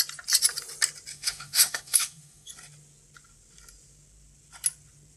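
Small metallic clinks and clicks from a radiometer's circuit board and its parts being handled. A quick run of clicks comes over the first two seconds, then a few separate clicks follow.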